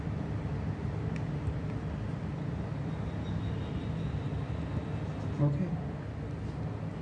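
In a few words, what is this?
background rumble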